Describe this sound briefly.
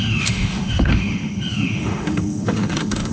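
Swamp ambience: a steady high-pitched insect drone.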